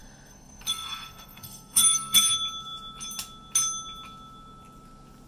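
Desk call bell struck five times by a chihuahua pressing its plunger with a paw: a ding about half a second in, two quick dings a little later, then two more, each ringing on and fading.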